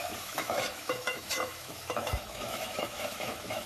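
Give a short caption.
Chopped onions, tomatoes and green chillies sizzling in hot oil in a metal pot while a metal ladle stirs them, with irregular scrapes and clinks of the ladle against the pot.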